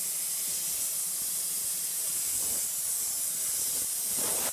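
CNC plasma cutter torch cutting steel sheet: a loud, steady hiss of the plasma arc and air jet. The hiss drops abruptly in level near the end, leaving a quieter hiss.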